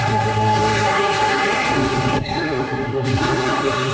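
Diesel locomotive's multi-tone air horn, held in one long blast as the train passes close by. About two and a half seconds in, the chord dips and shifts lower, then carries on.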